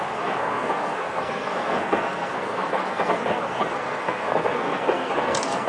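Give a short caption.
Steady rushing roar of a large fire burning after an explosion.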